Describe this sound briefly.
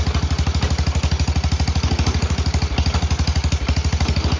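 Engine of an antique stationary hay baler running steadily at an even pace, driving the baler as hay is fed into it.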